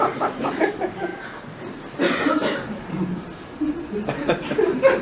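People laughing and chuckling in short rapid bursts, with a short harsh cough-like burst about two seconds in and more laughter and talk near the end.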